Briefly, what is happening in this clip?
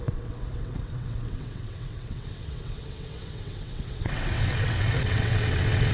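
Off-road SUV engines running and revving.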